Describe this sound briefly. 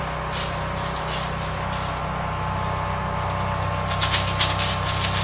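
Steady high-pitched insect chorus, an unbroken shrill drone of forest crickets or cicadas.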